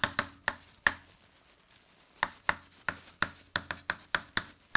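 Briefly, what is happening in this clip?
Chalk tapping on a blackboard as symbols are written.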